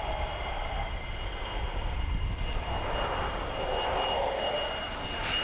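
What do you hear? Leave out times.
F-15E Strike Eagle's twin jet engines on final approach.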